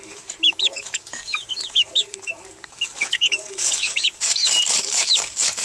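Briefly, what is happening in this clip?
Chickens dust-bathing in a dish of feed crumbles: wings flapping and feet scratching, scattering the feed, in three bursts of rattling, with soft clucking from the birds.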